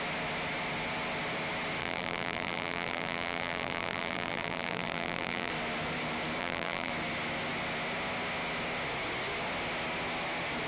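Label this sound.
drone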